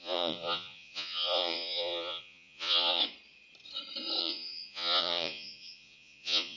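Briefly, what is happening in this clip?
A pot of fish curry on the stove.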